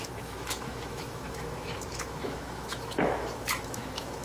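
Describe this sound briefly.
A person chewing a mouthful of shrimp fettuccine alfredo, a quiet wet chewing with small scattered clicks.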